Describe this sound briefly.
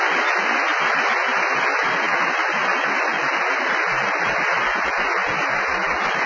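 Audience applauding steadily, heard as a dense, hissy wash.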